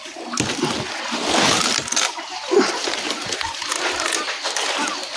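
Papaya leaves rustling and their stalks snapping as leaves are pulled off the tree by hand, with a couple of sharp snaps about a half and one and a half seconds in.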